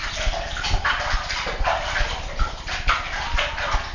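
Water splashing and sloshing in a plastic basin as hands scrub and rinse a pet's wet fur during a bath, in uneven small splashes.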